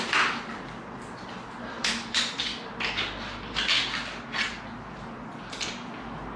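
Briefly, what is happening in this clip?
Irregular knocks, clunks and clatter from hands-on work on a UPVC window frame, with plastic glazing packers and the frame being handled and fitted.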